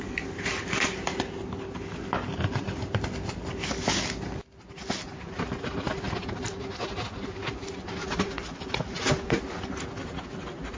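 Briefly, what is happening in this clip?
Hand rubbing and scraping against wooden door trim.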